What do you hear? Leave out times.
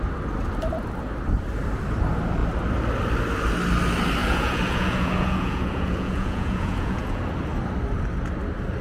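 Urban road traffic: a steady rumble of passing cars.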